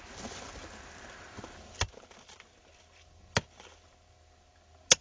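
Three sharp blows about a second and a half apart: a digging tool striking hard earth in a clay pit.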